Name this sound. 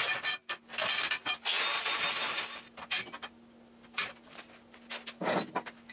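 angle grinder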